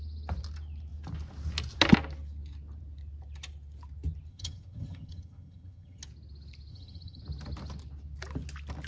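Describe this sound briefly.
Scattered knocks and handling clatter, as in a small boat, with water sloshing over a steady low rumble.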